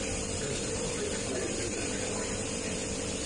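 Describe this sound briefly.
Noodles being slurped and chewed from a bowl with chopsticks over a steady hum.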